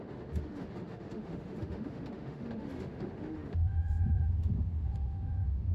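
Steady rain falling. About four seconds in, this gives way to the low rumble of a car interior in the rain, with a beeping tone that sounds on and off several times.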